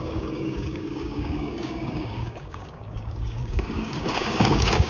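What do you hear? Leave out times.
Wind on the microphone over water.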